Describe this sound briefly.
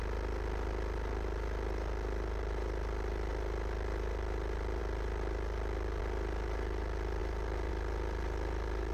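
Yamaha SR400's single-cylinder engine running.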